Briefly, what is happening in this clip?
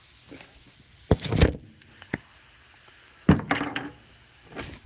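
A jar of pepper rings being opened and emptied into a cooking pot.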